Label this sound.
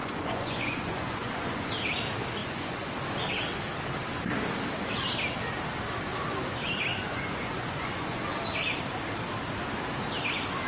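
animal call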